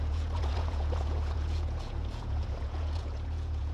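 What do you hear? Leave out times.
Small trolling boat on open water: a steady low rumble with faint engine hum, wind buffeting the microphone and water noise around the hull.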